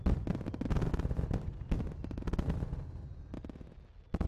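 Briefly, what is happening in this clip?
Fireworks barrage.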